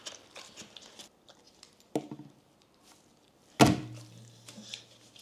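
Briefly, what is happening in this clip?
A dog chewing blueberries in short wet bouts, between separate taps and thunks of a clear plastic punnet and gloved hands on the tabletop.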